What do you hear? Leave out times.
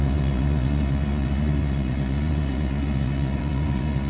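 Diesel locomotive engine running steadily at idle, a deep even rumble.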